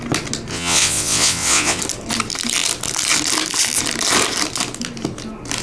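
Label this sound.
foil wrapper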